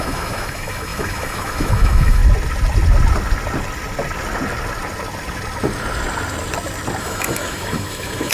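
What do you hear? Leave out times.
Small ripples lapping and trickling against a boat hull.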